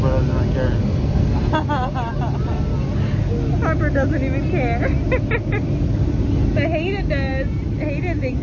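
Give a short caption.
Turbofan airliner heard from inside the cabin during takeoff and climb: a steady, deep engine and airflow roar, with indistinct voices over it at times.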